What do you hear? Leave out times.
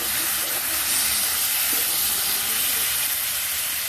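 Catfish pieces sizzling as they fry in oil and spice paste in an iron karahi, a steady hiss, with a spatula stirring them now and then.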